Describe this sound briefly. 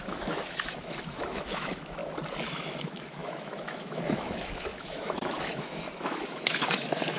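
Shallow river water running and lapping over rocks, with gusts of wind buffeting the microphone and scattered small knocks and splashes.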